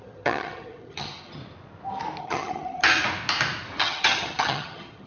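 Yamaha automatic scooter being kick-started, the engine turning over on repeated kicks of the kick-start lever without catching: a run of sudden clunking strokes that come faster in the second half. The kick meets no resistance, which the owner takes as lost compression after the engine has stood unused a long time.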